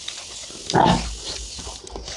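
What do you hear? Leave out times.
Close-up eating sounds of hands working rice and food with scattered small clicks and mouth noises.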